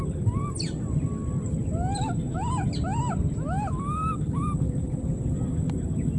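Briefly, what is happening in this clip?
Baby monkey crying.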